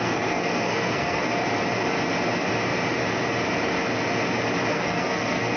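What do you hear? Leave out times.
Steady machine noise of a running plastic blown-film extrusion line: an even hiss with a few faint steady tones in it and no changes.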